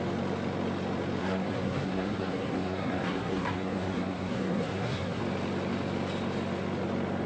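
Engine-driven generator running steadily at a constant speed. A single sharp metal clank about three seconds in.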